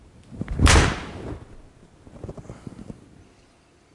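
Mizuno MP-20 HMB forged 7-iron striking a golf ball off a hitting mat: a short swish of the downswing, then one sharp crack about a second in, fading within half a second, with a few faint ticks after it.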